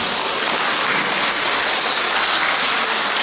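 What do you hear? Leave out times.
Audience applauding, a steady dense clatter of many hands that starts as the speech ends.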